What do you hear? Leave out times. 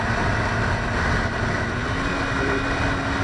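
Kawasaki Ninja 300 parallel-twin engine running at road speed, with wind rushing on the microphone.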